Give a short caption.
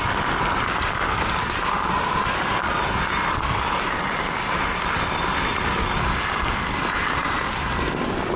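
Mountain bike ridden over a dirt and gravel trail: tyres crunching and the bike rattling over the ground, with wind buffeting the camera microphone and a faint steady whine underneath.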